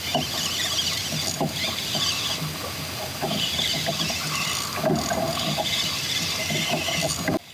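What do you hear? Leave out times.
Kayak on the water.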